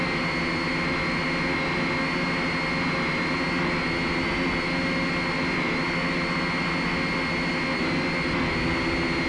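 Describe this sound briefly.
Syma X5C quadcopter's small electric motors and propellers whining steadily in flight, heard close up through the drone's own onboard camera microphone. The high whine wavers slightly in pitch and swells a little a couple of times.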